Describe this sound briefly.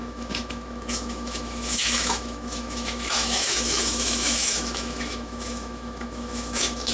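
Wrapping of a wound-dressing supply crinkling and being pulled apart in gloved hands. It comes in short bursts of rustling.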